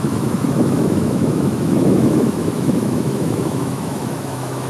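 Wind buffeting the microphone in loud, uneven rumbling gusts over the steady splashing hiss of a large water fountain. A low steady hum comes in near the end.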